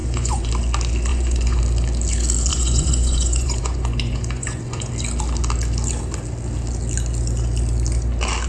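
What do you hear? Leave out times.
Close-up eating sounds: wet chewing, lip-smacking and slurping of instant noodles, a steady patter of small wet mouth clicks.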